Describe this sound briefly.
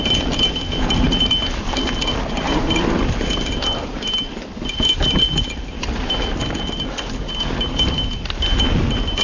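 Nukeproof Giga mountain bike riding down a rough dirt trail: tyres rumbling, steady clatter and rattle from the bike, and a high buzzing whine that comes and goes as the rear freehub ticks while coasting. Wind rumbles on the microphone.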